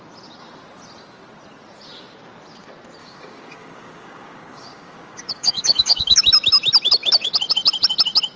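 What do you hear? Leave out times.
European goldfinch twittering: faint scattered chirps.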